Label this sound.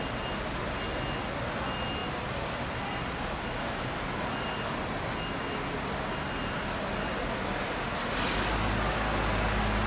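vehicle engine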